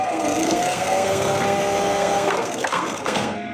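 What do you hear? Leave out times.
Juki LBH-781 buttonhole machine sewing a buttonhole. Under a steady motor hum.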